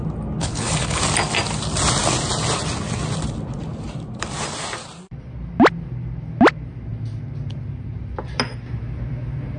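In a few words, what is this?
ceramic dishes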